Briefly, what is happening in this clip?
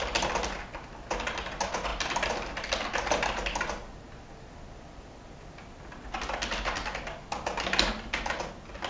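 Typing on a computer keyboard: rapid runs of keystrokes in several bursts with short pauses between them.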